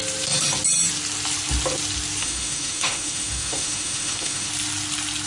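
Onion, curry leaves and spice powders frying in hot oil in a metal kadhai: a steady sizzle, with two sharp knocks against the pan about half a second in.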